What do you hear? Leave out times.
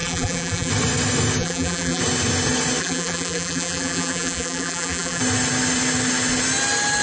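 Cordless drill turning a 3 mm diamond core bit, grinding a hole through fused glass: a steady motor whine over a grinding hiss.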